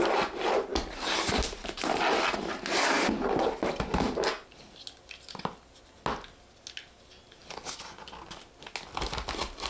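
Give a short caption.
Packaging handled on a tabletop: small cardboard cosmetic boxes tapped and set down, with rustling and crinkling of paper and wrapping.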